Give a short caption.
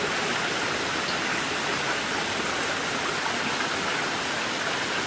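Steady rush of a small stream trickling over rocks.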